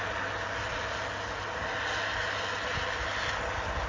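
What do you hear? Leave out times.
Caterpillar 950M wheel loader's diesel engine running steadily under load while it plows snow with its front blade and side wing.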